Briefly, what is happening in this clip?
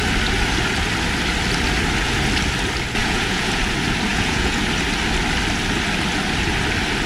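Shallow river water flowing steadily over a cobble riffle close to the microphone, an even rushing sound.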